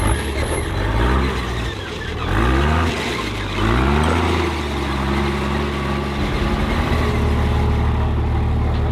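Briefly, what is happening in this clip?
Engine of an articulated tracked amphibious carrier running as the vehicle drives.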